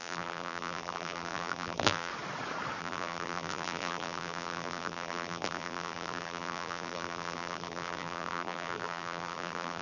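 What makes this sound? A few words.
stream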